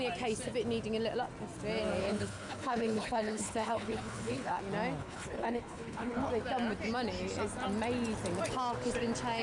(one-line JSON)
{"title": "Efford Walk Two: Regeneration - Regeneration", "date": "2010-09-24 17:29:00", "latitude": "50.39", "longitude": "-4.11", "altitude": "90", "timezone": "Europe/London"}